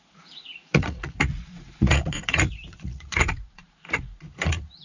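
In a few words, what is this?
handling noise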